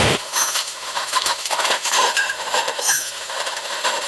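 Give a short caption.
A soapy sponge scrubbing the inside of a stainless steel stock pot.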